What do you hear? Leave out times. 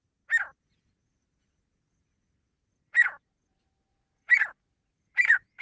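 Grey francolin calling.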